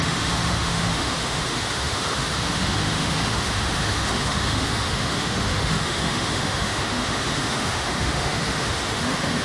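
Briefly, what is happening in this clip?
Steady outdoor background rush with a low motor hum, like a distant engine running.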